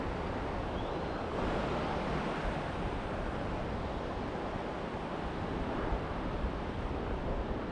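Steady rushing wind noise buffeting an action camera's microphone while riding a bicycle, with a low rumble underneath.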